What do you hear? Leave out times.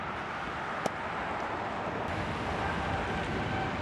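Tennis ball struck by rackets and bouncing on a hard court during a baseline rally.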